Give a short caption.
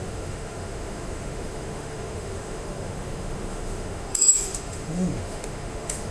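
Metal spoon clinking and scraping against a small glass bowl as cucumber salad is scooped into it.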